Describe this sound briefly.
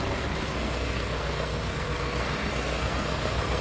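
Hyundai dump truck's engine running steadily, its low note shifting a few times.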